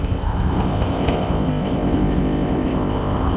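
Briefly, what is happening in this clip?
Steady rumble of riding an e-bike on city asphalt: wind on the microphone and tyre noise.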